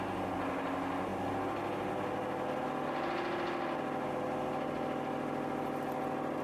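Twin-turbocharged Ford Mustang GT 5.0 V8 idling steadily on its first start after an oil and transmission fluid change. The sound is heard from inside the cabin, then turns abruptly deeper and fuller near the end as the microphone moves outside the car.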